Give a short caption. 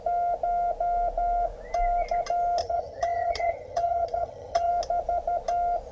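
CW sidetone from a Yaesu FTDX10 transceiver's built-in keyer: a steady mid-pitched beep keyed into Morse dots and dashes by a homemade paddle, each element starting and ending with a light click. The rig is in CW mode with break-in off, so the tone is local monitoring only and nothing is transmitted.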